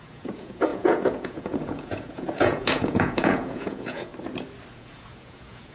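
A wooden skewer being pushed into a cardboard box: a run of short scraping, crunching clicks for about four seconds, thickest and loudest a little past the middle, then stopping.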